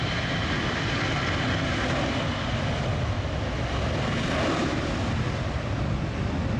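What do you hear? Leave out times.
Jet airliner passing close by.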